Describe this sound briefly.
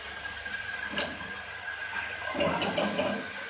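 Coconut shell peeling machine running with a steady high whine and hiss.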